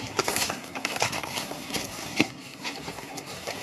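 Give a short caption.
Cardboard box being handled and its flaps pulled open: irregular rustling and crackling, with a few sharper clicks and knocks.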